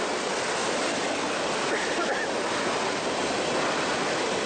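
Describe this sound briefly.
CSX manifest freight train passing close by.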